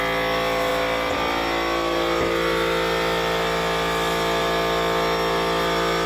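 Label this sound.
air compressor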